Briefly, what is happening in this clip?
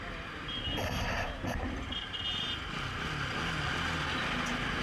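Motorcycle riding along a road: the engine running under a steady bed of wind and road noise.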